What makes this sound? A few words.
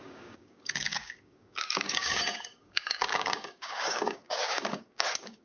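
pouring liquid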